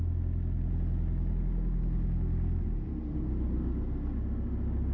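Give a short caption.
Narrowboat's diesel engine running under way.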